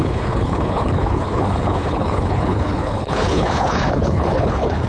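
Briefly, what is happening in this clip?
Motorcycle running along a road with wind rushing over the microphone.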